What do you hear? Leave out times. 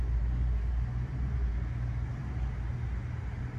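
Aston Martin DB2/4's 2.6-litre twin-cam straight-six idling steadily, a low even rumble.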